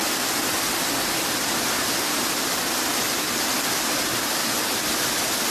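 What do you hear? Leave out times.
Steady rush of a waterfall, its water spilling down a rock face into a pool.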